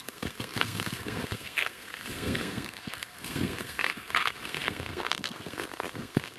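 Skis pushing through snow: irregular crunching and swishing strides, with crackly snaps.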